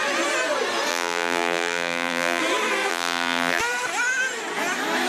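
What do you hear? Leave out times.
Several nitro RC buggy engines running at high revs, their high-pitched buzz rising and falling as the buggies accelerate and brake around the track.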